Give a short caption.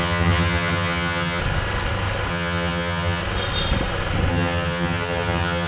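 A motor vehicle engine running steadily at low speed, with road noise.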